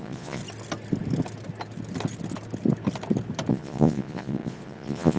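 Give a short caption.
A herd of wildebeest moving close by.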